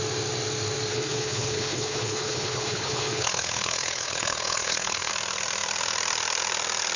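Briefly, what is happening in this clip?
MD 500 five-bladed light helicopter with its single turboshaft engine, in a run of short clips.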